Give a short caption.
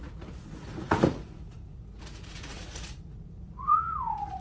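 Cardboard shipping box being handled, with brief rustles and one louder crinkle early on.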